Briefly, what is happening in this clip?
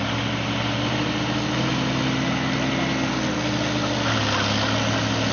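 International Harvester Turbo farm tractor's diesel engine running hooked to a pulling sled.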